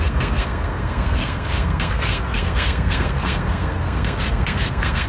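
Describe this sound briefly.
A wooden-backed shoe brush scrubbed briskly back and forth over a polished black leather shoe, buffing the wax: a continuous run of quick rubbing strokes.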